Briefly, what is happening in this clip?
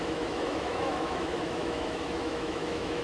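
Underground subway platform ambience: a steady rumble and hum with one steady tone running through it.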